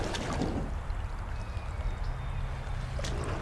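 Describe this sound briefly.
Water sloshing and splashing against a kayak's side.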